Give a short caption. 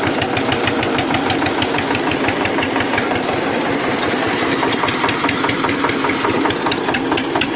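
Eicher tractor's diesel engine running while the tractor is driven, heard from the driver's seat close to the upright exhaust pipe: a loud, steady, even exhaust pulse.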